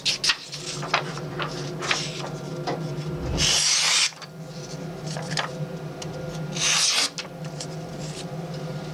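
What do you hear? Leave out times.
Sheets of paper rustling and being sliced by a ladder-pattern Damascus steel knife blade.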